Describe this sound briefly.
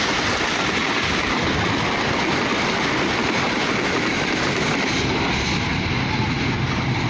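A passenger train running at speed, a steady noise of wheels and carriage.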